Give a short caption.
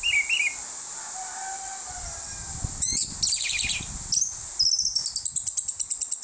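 Male orange-headed thrush singing loudly: a varied string of whistled phrases and fast rattling trills, run off one after another as it brings out its repertoire of imitated calls.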